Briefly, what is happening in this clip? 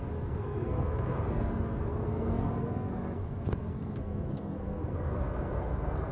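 Volkswagen Golf R's turbocharged 2.0-litre four-cylinder engine running hard on a track lap, with road and tyre noise; the engine note eases off and comes back a couple of times as the car lifts and brakes into corners.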